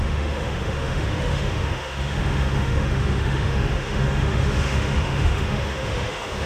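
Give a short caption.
Moving car, engine and road noise heard from inside.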